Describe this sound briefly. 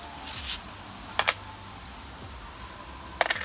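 Hands handling a spray-painted paper sheet and its paper stencil: a few sharp clicks and taps with light paper rustling, over a steady low rumble.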